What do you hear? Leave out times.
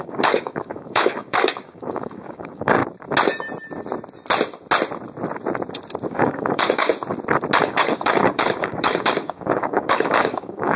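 Pistol fired in quick runs of shots, mostly in pairs, with short pauses between runs.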